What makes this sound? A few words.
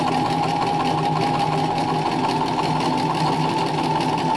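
sewing machine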